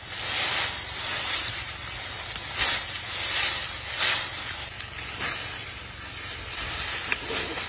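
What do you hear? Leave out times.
Steady wind rumble on the microphone.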